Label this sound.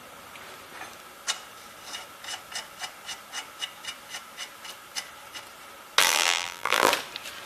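impact wrench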